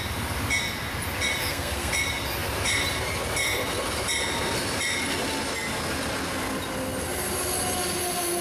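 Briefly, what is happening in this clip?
An Amtrak passenger train led by a Genesis P42DC diesel locomotive passes close by at speed.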